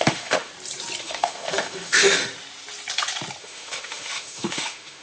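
A plastic jug being washed in a stainless steel sink: irregular knocks and clatter of plastic against steel, with sloshing water and a louder splash about two seconds in.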